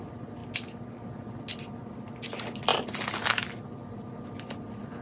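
White paper lunch bag rustling and crinkling as it is handled and pressed flat. There are three light clicks about a second apart at the start and a longer stretch of crinkling about two and a half seconds in.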